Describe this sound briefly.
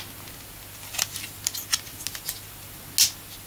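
Plastic clicks and snaps of a Transformers Legacy Skullgrin action figure's joints and panels being folded and pegged together during transformation. About a dozen scattered clicks.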